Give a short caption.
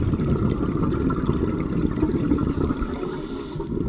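Scuba divers' breathing heard underwater.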